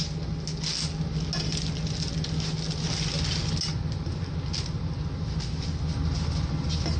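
Kitchen tongs working in a pot of soaked chiles: light clicks and knocks, the sharpest about three and a half seconds in, over a steady low hum.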